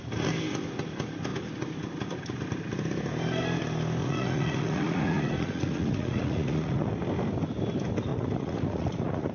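Suzuki Samurai two-stroke motorcycle engine running as the bike pulls away and gets under way.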